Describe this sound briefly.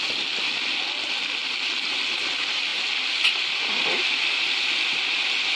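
Food deep-frying in hot oil in a large iron kadai.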